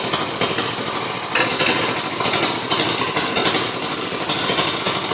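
A small motor running steadily with a rough, hissing noise, a little louder in short stretches.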